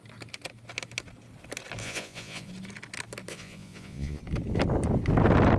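Light clicks and knocks of rubber hoses and plastic coolant-reservoir parts being handled in an engine bay. About four seconds in, a loud, rough rushing noise starts and drowns them out.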